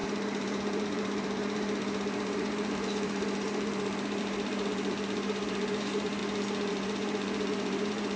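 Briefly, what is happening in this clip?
Film projector running: a steady motor hum with a continuous mechanical whir that does not change.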